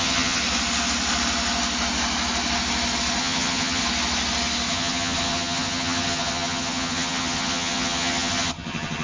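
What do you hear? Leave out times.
Band sawmill running steadily, its motor humming under the hiss of the spinning blade.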